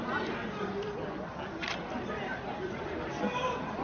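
Background chatter from spectators, several voices talking at once, with one sharp knock about two seconds in.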